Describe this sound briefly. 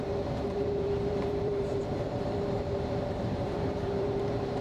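Steady cabin noise of a coach bus driving through a road tunnel: engine and tyre rumble with a steady two-note hum.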